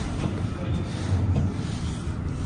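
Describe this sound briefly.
Metro station elevator car running with a low steady rumble.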